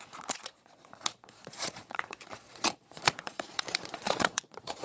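Clear plastic blister packaging of a toy pack crinkling and cracking as it is pulled open by hand, with irregular sharp crackles and some tearing of the package's border.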